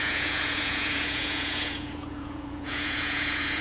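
A person blowing up an inflatable beach ball by mouth: two long breaths of air blown into the valve, with a short pause about one and a half seconds in to draw breath.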